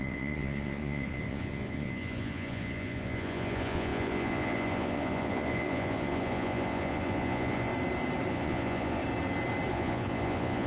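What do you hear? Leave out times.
E200-class electric locomotive standing under power: a steady roar from its running equipment, with a thin high whine held throughout.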